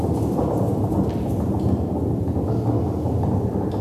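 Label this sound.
rumble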